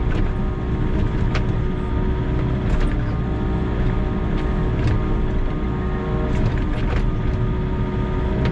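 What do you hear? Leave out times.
Volvo EC60E mini excavator's diesel engine and hydraulics running steadily under load, heard from the cab, while the bucket digs into frozen ground and stony clods, giving scattered knocks and clatters.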